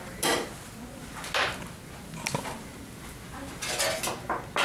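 A few separate hard clacks about a second apart, then a quicker run of knocks and rattles near the end.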